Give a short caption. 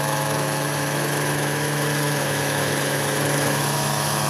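Kubota B2601 compact tractor's three-cylinder diesel running hard, driving a PTO snowblower through deep snow.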